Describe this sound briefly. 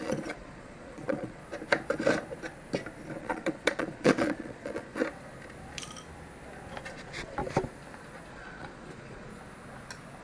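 A pen scraping and rubbing on a styrofoam ice box lid while tracing around a computer fan held down on it, with irregular sharp clicks and knocks as the fan and pen are handled.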